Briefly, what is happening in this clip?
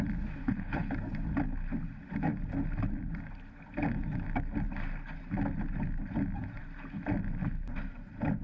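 Wind buffeting the microphone of a camera on a surf boat, with water rushing and splashing along the hull as the crew rows through breaking surf; the noise surges in uneven gusts.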